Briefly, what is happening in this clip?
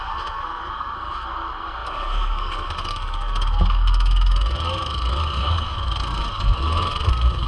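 Suzuki LT80 quad's small two-stroke single-cylinder engine running as it is ridden.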